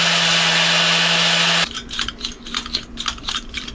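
Handheld angle grinder with an abrasive disc grinding steel, rounding over the sharp point of a Kafer bar bracket; it runs steadily and stops just before two seconds in. A series of light clicks and taps follows as the parts are handled.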